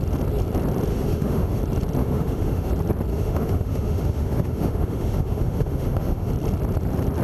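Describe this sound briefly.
Steady wind rush on the microphone of a handlebar-mounted camera on a moving bicycle: a loud, even, low rumble with no breaks.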